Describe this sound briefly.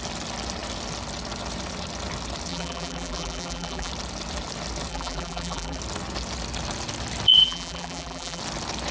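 Turnip greens and diced turnips simmering in liquid in a pan, a soft steady bubbling sizzle.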